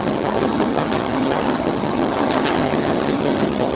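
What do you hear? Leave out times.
Passenger train's wheels running along the track: a steady rolling rumble with scattered clicks as the wheels pass over rail joints.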